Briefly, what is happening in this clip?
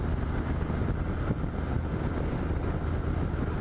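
Yamaha XT 660Z Ténéré's single-cylinder engine running steadily at highway cruising speed, with wind rushing over the microphone.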